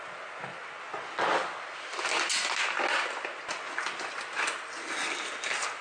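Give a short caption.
Kitchen knife cutting an apple on a plastic cutting board: scattered sharp knocks and clicks, with a plastic fruit bag handled and set down.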